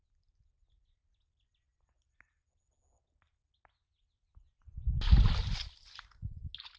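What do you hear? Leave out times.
A hooked carp thrashing at the water surface.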